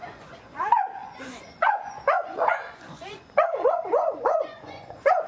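Small dog barking repeatedly: about a dozen short, high barks in quick bursts, with brief pauses between the bursts.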